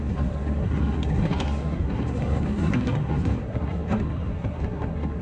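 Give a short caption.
In-cabin sound of a high-mileage Chevrolet Tavera on the move: steady low engine and road rumble, the engine running smoothly without any unusual noise.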